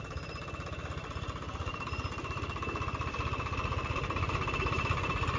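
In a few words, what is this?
tractor engine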